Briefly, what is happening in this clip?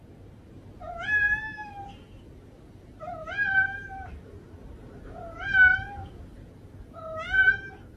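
Domestic cat meowing repeatedly.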